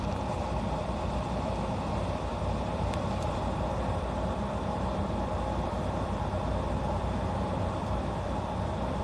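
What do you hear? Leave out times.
Steady hum and drone of a stationary electric train's onboard equipment, heard inside the carriage as it waits at the platform.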